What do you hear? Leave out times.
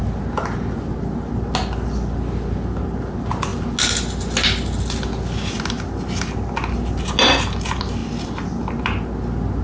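Light clicks and taps of a spice jar, its shaker insert and a measuring spoon being handled on a stone countertop, scattered through.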